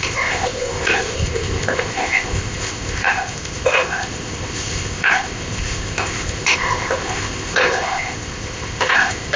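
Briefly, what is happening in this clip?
Wooden spoon stirring macaroni and tomato sauce in a hot coated frying pan, with irregular knocks and scrapes of the spoon against the pan over a steady frying sizzle.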